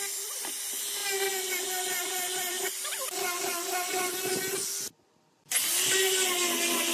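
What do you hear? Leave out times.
Angle grinder with a sanding disc running and sanding a wooden board: a steady motor whine that wavers slightly in pitch as the pad is pressed and moved across the wood.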